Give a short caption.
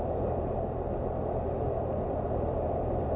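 Cessna 172's piston engine and propeller running steadily with wind rush, heard from inside the cockpit during the landing approach and rollout.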